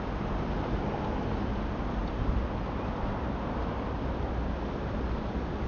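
Steady outdoor street ambience dominated by a low, even rumble of road traffic, with no single event standing out.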